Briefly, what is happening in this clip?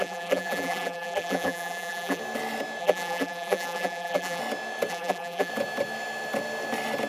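Hollow-chisel mortising machine running and boring a mortise into a hardwood block: a steady motor sound with a constant high whine and a dense crackle of wood chips.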